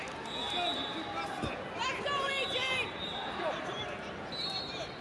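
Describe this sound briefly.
Background of an indoor wrestling tournament: many voices of coaches and spectators echo through the hall, mixed with short high squeaks and thuds from wrestlers' shoes and bodies on the mats.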